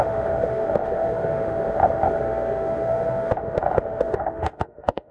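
Underwater recording of a steady engine whine from a distant boat carried through the water, over crackling noise. About four and a half seconds in it drops away after a few sharp clicks, then slowly comes back.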